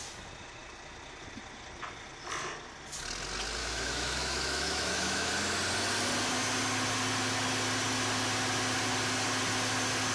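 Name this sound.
rig engine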